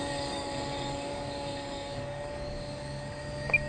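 Thunder Tiger Raptor E700 electric RC helicopter descending in autorotation with its motor cut, its spinning rotor blades giving a faint, steady whir of several held tones. A short click comes near the end.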